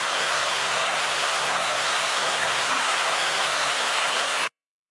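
Water spilling over a low, wide cascade in a garden water feature: a steady, even rushing that cuts off abruptly near the end.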